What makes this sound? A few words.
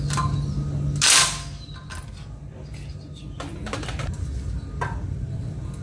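cordless driver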